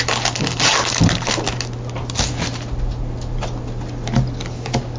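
Hockey trading cards being flipped through by hand: scattered soft clicks and rustles of card against card, busiest in the first second and a half, then a few isolated ticks, over a steady low hum.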